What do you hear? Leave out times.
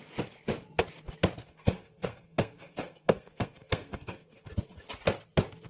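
Steamed-bun dough being kneaded by hand in a metal pot.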